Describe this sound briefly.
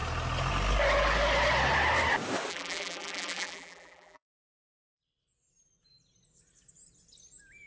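A truck engine running steadily.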